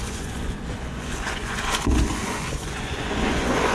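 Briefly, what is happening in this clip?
Hands crushing and crumbling chunks of gym chalk into powder, with uneven crunching that comes and goes.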